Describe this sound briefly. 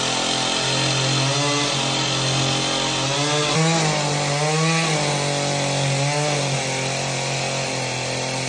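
Stihl chainsaw running under load as it cuts slots into a log.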